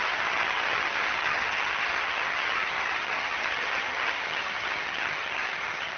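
A large audience applauding steadily, easing off slightly toward the end.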